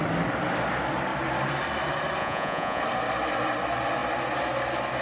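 A field of NASCAR Cup Series stock cars at full throttle taking the green flag, many V8 engines blending into one loud, steady sound.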